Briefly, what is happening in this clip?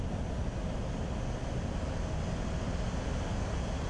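Steady rushing cockpit noise inside an Airbus A320 flight deck on final approach, the airflow and engine sound heard on the flight deck.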